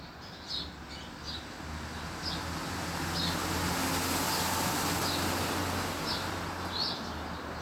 Soundscapes > Urban
NKC morning
This was recorded on a Samsung Galaxy of the sounds of the city and birds in the early morning in West Africa. We can hear a lorry unloading, passing traffic and mostly birds.
Domestic, passing-traffic, city-sounds, birdsong, nature, birds, bird, field-recording, West-Africa, Africa, garden-sounds, African-city-sounds, ambiance